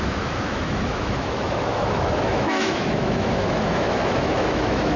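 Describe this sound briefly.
Scania truck on the move.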